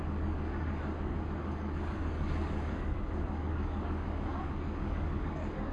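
Tour boat's engine running steadily, a continuous low drone, with wind and water noise over it.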